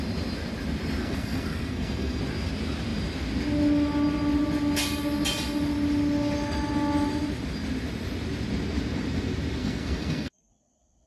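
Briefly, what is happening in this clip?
Indian Railways express train running past at speed, a loud, dense rumble of wheels and coaches.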